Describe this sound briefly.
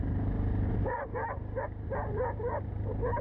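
Dog barking in quick runs of short barks over the steady running of a BMW 650 GS single-cylinder motorcycle engine.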